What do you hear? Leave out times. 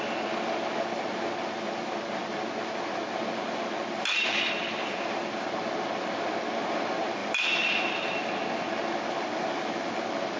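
Baseball bat hitting balls during batting practice.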